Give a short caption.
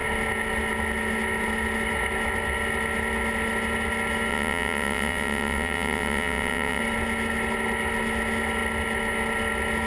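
Snowmobile engine running at a steady cruising speed.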